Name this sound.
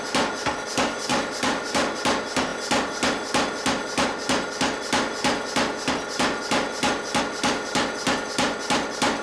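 power hammer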